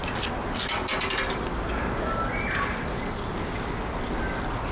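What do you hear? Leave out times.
Water sprinkling steadily from a watering can's rose onto mulch and plants.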